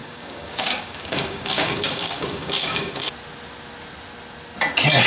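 Hand ratchet wrench clicking in about six short strokes, roughly two a second, as a bolt is run down, then stopping.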